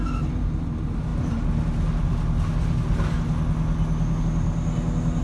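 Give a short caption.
Engine of an ADL Enviro200 single-deck bus under way, heard from inside the rear saloon.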